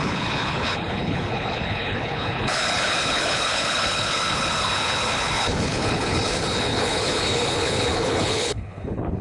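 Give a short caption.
F-35 Lightning II's Pratt & Whitney F135 jet engine running at low taxi power: a steady rushing whine with several high tones, changing abruptly at several cuts between clips.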